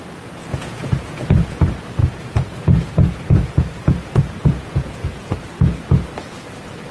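A clear photopolymer stamp on an acrylic block tapped again and again onto a plastic-cased ink pad to ink it: a run of short, dull knocks, about three a second, starting about half a second in and stopping near the end.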